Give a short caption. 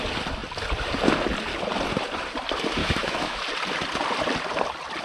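Lake water sloshing and splashing around a person wading in the shallows while a keepnet is hauled out, with water pouring and dripping from the mesh.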